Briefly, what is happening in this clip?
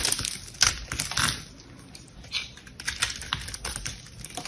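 A small knife blade cutting into a crumbly bar of soap, with dense crisp crackling and clicking as flakes and chunks break away.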